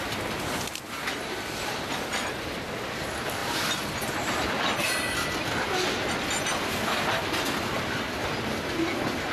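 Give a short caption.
Freight train tank cars rolling over a wooden trestle bridge.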